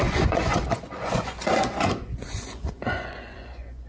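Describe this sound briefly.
Kitchenware being handled on a stovetop: a metal pot lid and dishes knock and clatter.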